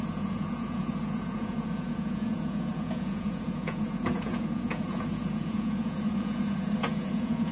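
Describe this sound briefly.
Diesel engine of a JCB 3DX backhoe loader running at a steady pace while the backhoe works, with occasional sharp clanks from the arm and bucket.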